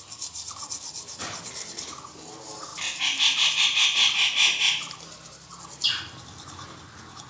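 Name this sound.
toothbrush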